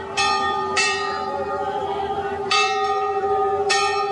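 Hanging metal temple bell rung by hand, struck four times at uneven intervals, each strike ringing on, over a steady hum.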